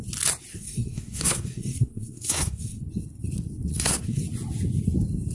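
A digging blade cutting into grass turf: four short sharp tearing scrapes of roots and soil about a second apart, over a steady low rumble.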